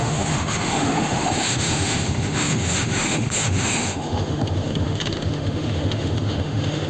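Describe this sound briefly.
Hand-washing of metal pots.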